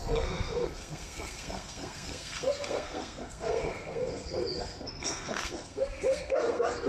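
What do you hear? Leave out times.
Tibetan mastiffs barking: a few single barks.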